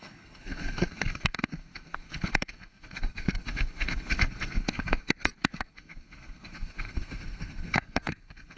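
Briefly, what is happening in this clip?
Handling noise from a GoPro strapped to a poodle's back as the dog moves: the mount rubs and knocks, making an irregular run of clicks and thumps over a low rumble.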